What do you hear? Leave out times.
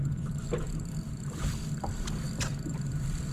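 Bass boat's bow-mounted electric trolling motor humming steadily, with scattered light knocks and small water slaps against the hull.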